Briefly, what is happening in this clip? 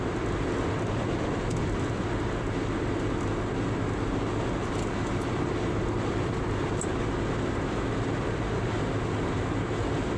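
Steady road noise inside a car cruising at highway speed: even tyre noise with a low engine hum underneath.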